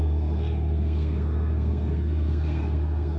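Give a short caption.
Engines of the high-speed passenger ferry Mirangga Alpha running at speed as it passes: a loud, steady, deep drone, with water rushing from its stern spray.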